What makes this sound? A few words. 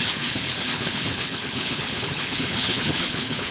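freight train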